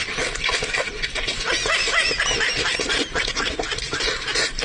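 Close-miked wet eating sounds: chewing, lip-smacking and the squelch of saucy braised chicken torn apart by gloved hands, as a rapid run of clicks and smacks. About two seconds in comes a brief run of short, high squeaky sounds.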